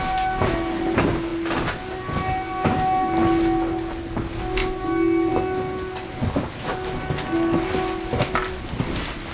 Ascolto il tuo cuore, città. I listen to your heart, city. Several chapters **SCROLL DOWN FOR ALL RECORDINGS** - Marché et gare aux temps du COVID19 Soundwalk
Chapter VII of Ascolto il tuo cuore, città. I listen to your heart, city
Saturday March 14th 2020. Crossing the open-air market of Piazza Madama Cristina, then Porta Nuova train station, Turin, and back. Four days after emergency disposition due to the epidemic of COVID19.
Start at 11:00 p.m. end at 11:44 p.m. duration of recording 43'57''
The entire path is associated with a synchronized GPS track recorded in the (kmz, kml, gpx) files downloadable here:
Torino, Piemonte, Italia